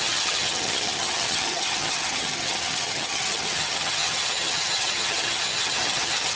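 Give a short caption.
Washer and screw assembly machine running: the vibratory bowl feeder gives a steady low hum under a continuous metallic rattle of screws moving along the feed tracks and drum.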